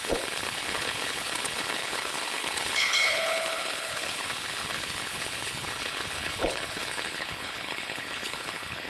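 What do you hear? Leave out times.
Heavy monsoon rain falling steadily on foliage and waterlogged ground, a dense, even hiss.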